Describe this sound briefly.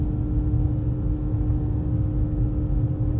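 Airliner cabin noise in flight: a steady, loud low rumble with a few constant engine hums over it.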